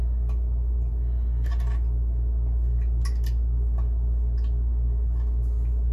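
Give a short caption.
A few light, scattered clicks and ticks of a plastic pop-up drain linkage piece being slid onto its metal lift rod, over a steady low hum.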